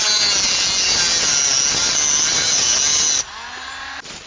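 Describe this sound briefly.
Dremel-style rotary tool with a cut-off disc running with a steady high whine.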